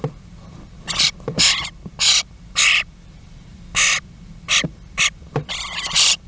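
Common starling nestlings begging in the nest box as an adult starling feeds them: a string of short, harsh, hissing calls, about ten in all, bunching together near the end. A few light knocks and a steady low hum from the box sit underneath.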